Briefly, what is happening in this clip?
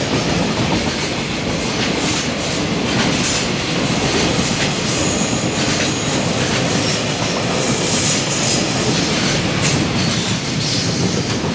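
Long freight train of container wagons rolling past at speed, its wheels clattering over the rail joints in a dense run of clicks, with some wheel squeal.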